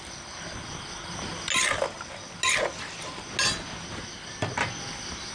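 Metal spoon scraping and knocking against the inside of a clay mortar as a papaya salad is tossed, about four separate strokes.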